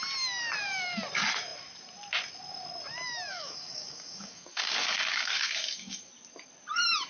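Young kittens meowing: thin, arching cries, three of them, the last higher-pitched. A short rustling crunch about four and a half seconds in is the loudest sound.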